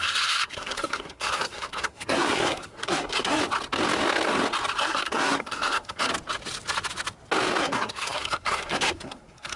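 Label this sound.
sanding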